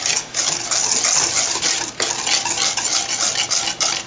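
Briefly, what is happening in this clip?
Wire whisk beating an egg into a thick paste in a stainless steel bowl, its wires scraping and clicking against the metal in fast repeated strokes.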